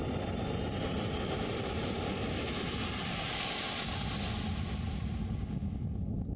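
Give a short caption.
Four turbofan engines of a C-17 Globemaster III military transport jet running at high power for take-off.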